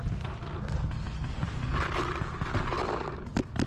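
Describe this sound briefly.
Paintball markers firing.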